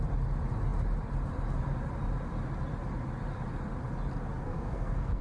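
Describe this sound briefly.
Car in motion heard from inside the cabin.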